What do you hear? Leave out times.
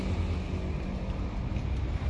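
Outdoor street ambience: a steady low rumble of traffic and wind on the microphone, with faint voices of passers-by.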